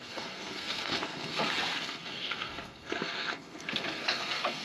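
Heavy awning canvas rustling as it is pulled by hand out of its roof-rack cover, with a few sharp knocks in the second half.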